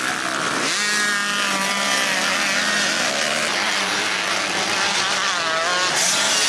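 Several motocross bike engines revving hard, their pitch climbing and falling again and again as the bikes accelerate and shift, over a steady engine note.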